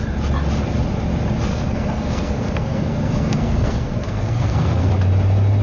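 Vehicle engine and road noise heard from inside the cabin while driving: a steady low hum over a hiss of noise, stepping up in pitch and growing louder about four seconds in.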